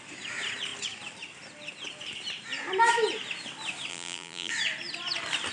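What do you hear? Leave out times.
Farmyard birds: quick high chirps repeating throughout.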